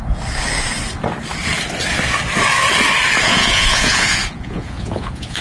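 Steel tape measure blade being drawn out along a truck frame rail: a rasping whir that builds and then stops abruptly, followed by a couple of sharp clicks near the end.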